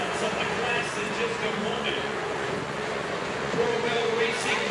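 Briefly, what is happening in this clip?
Diesel pulling pickup at full throttle dragging a weight-transfer sled, its engine holding a steady high pitch that wavers as it labours.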